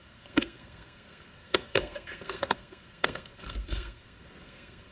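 Plastic mirror cap on a 2016 BMW 328i being pried off its retaining clips with a plastic trim tool: a series of separate sharp clicks and light snaps as the clips let go, with a dull knock of handling near four seconds in.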